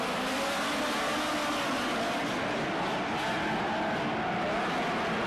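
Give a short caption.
A pack of midget race cars' engines running hard on a dirt oval, loud throughout, their pitch rising and falling as the cars lift into the turns and accelerate out of them.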